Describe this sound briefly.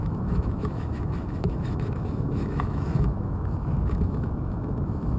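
Steady low rumble of wind and movement noise on a body-worn camera's microphone.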